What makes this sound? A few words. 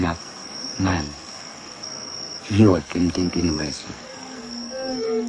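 speech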